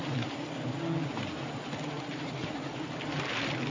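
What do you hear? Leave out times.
Bees buzzing close to the microphone around their nest, the pitch wavering as they fly past.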